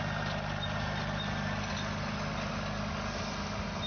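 Compact tractor engine running steadily as it pulls a trailer away, growing slowly fainter.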